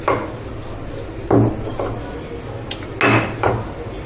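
Wooden rolling pin knocking and rolling on a marble rolling board while small dough discs are rolled thin: a few sharp knocks, the loudest about three seconds in.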